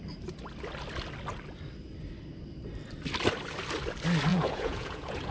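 A big catfish splashing and thrashing at the water's surface as it is released over the side of a boat. The loudest splashes come between about three and five seconds in.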